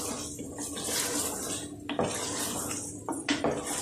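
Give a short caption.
Wooden spoon stirring and scraping chicken and black-eyed peas frying in masala in an aluminium pressure cooker, with a hiss that swells and fades with each stroke.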